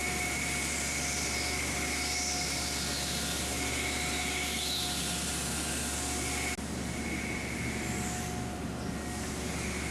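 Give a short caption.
Steady running noise of machine-shop machinery: a constant high whine and a lower steady tone over a continuous wash of noise and hum.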